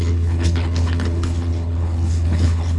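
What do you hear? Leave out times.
Steady low mechanical hum of a running motor, with a stack of steady tones above it and light clicks and scrapes over it.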